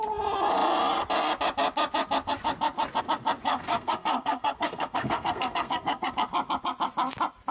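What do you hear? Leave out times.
A hen calling.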